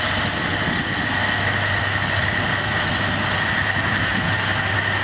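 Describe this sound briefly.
JR East KiHa 47 and KiHa 40 diesel railcars with their original DMF15HSA diesel engines running as the set moves slowly through the station tracks.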